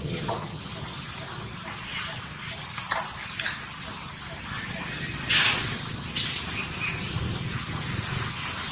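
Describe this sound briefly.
Steady high-pitched insect chorus droning without a break, with a few faint short sounds here and there.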